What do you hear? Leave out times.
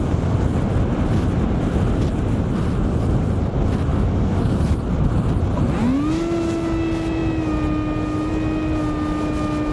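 Wind rushing over the flying wing's onboard microphone while it glides.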